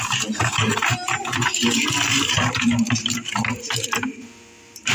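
Things being moved around inside a refrigerator: a run of clicks, knocks and rustles from containers and packaging, easing off near the end before one sharp click.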